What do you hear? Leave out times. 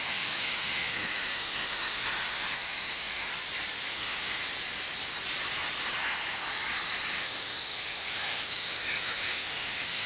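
Diesel steam cleaner's wand jetting steam: a loud, steady hiss that shifts slightly in tone now and then.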